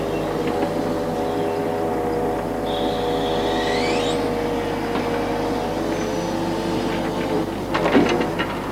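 Hydraulic loader crane on a log truck working, with the steady drone of the engine-driven hydraulic pump. A rising whine comes about two and a half seconds in, and there are a couple of knocks near the end.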